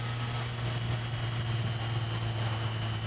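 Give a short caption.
Stock 2024 Triumph Street Triple 765R's inline-three engine and exhaust running steadily at cruising speed, with wind noise on the microphone.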